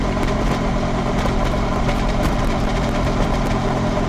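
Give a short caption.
Honda VT250F's V-twin engine running at a steady cruise while the motorcycle rides along.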